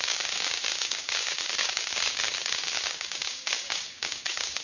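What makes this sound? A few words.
firework fountain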